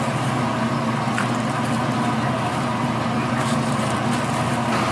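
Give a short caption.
Steady commercial-kitchen background of a low machine hum and an even hiss, with a few light clicks of food being handled.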